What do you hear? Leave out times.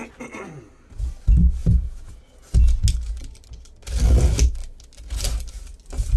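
A cardboard shipping case being handled and opened by hand: a series of thunks as it is turned over and set down, with stretches of cardboard tearing and scraping.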